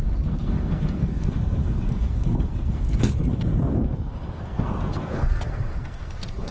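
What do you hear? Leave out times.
Wind buffeting the microphone on an open boat, a steady low rumble, with a few sharp knocks scattered through it.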